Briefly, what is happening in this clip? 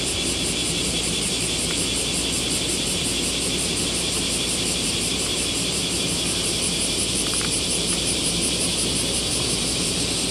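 Steady open-air railway platform ambience: a constant low hum and hiss.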